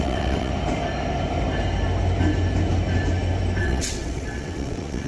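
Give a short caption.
Passenger train rolling slowly past.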